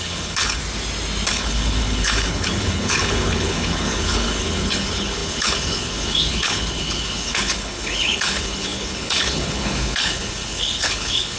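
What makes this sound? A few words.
hoe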